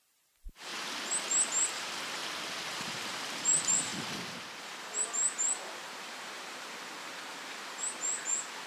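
Varied tit giving short, very high, thin call notes, mostly in quick runs of three, repeated every couple of seconds over a steady outdoor hiss; the calls begin after a moment of silence. The narration takes these calls for a bird looking for its flockmates.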